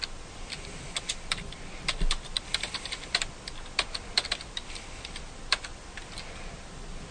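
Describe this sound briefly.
Typing on a computer keyboard: a run of irregular key clicks.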